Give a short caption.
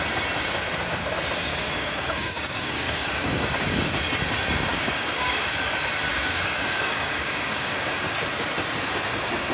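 Freight train of loaded tank cars rolling past on the track, a steady rolling noise of wheels on rail.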